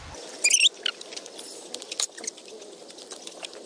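Chicken and sausages sizzling on a charcoal grill, with fat crackling on the hot coals in many small pops. High, squeaky chirps break in loudly just under a second in and again near the end.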